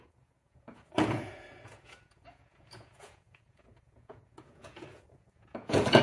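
A hand-pumped hydraulic porta power spreading a bent trunk lid hinge clamped in a vise: small clicks as the pump is worked, and two loud clunks, one about a second in and a louder one near the end.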